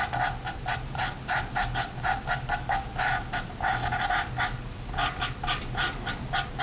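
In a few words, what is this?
paintbrush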